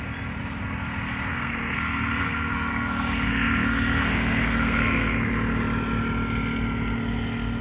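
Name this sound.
vehicle engine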